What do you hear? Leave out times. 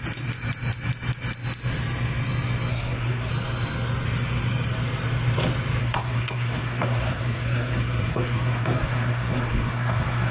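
Pieces of meat frying in a nonstick pan, sizzling and crackling while a wooden spatula stirs them.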